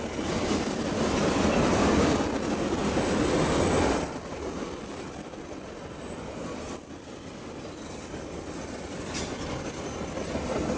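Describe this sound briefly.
Long train of coal hopper wagons rolling past on a curve: a steady rumble of wheels on rail.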